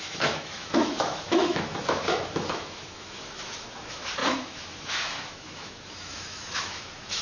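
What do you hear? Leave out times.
A cloth wet with white spirit being rubbed over a painted boat hull to degrease it.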